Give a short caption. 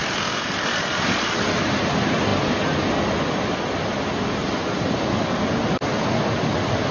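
Ocean surf breaking and washing in steadily, with wind buffeting the microphone in gusts.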